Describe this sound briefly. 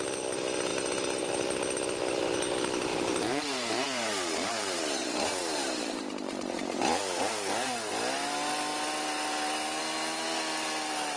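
A Stihl MS180C two-stroke chainsaw engine running on its test run with a newly fitted carburetor. It is revved up and down again and again, the pitch rising and falling.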